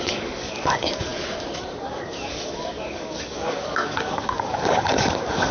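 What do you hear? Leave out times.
Gloved hands handling a small glass jar with a metal screw lid.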